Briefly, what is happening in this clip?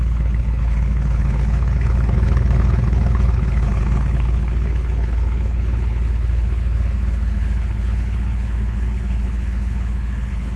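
1972 Chevrolet C20 pickup's engine idling steadily.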